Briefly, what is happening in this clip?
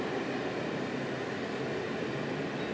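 A long train of ore hopper cars rolling past close by: the steady rumble and clatter of steel wheels over the rails.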